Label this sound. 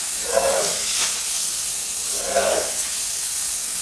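squeegee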